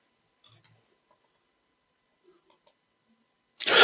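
Two pairs of faint, short computer mouse clicks, about two seconds apart, against near silence.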